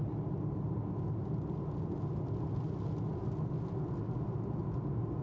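Steady low noise of a moving car, unchanging throughout, with a faint steady whine above it.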